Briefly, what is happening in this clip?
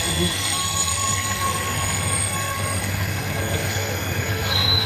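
Intermodal freight train of double-stack container cars rolling past: a steady rumble of steel wheels on rail. A thin squeal from the wheels runs through it.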